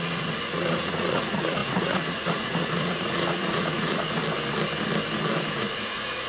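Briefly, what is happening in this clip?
Electric hand mixer running steadily, its twin beaters whipping a thin beer batter in a bowl.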